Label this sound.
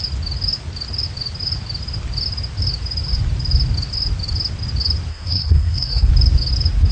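cricket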